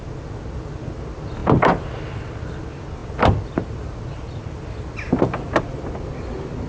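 Flamenco dancer's footwork strikes on a concrete floor, sharp and isolated in near silence: a quick double strike about one and a half seconds in, a single one near the middle, and a few lighter ones later.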